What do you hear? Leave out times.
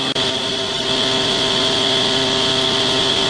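Industrial wood planing machines running and cutting pine beams: a steady high whine over the rush of the spinning cutterheads.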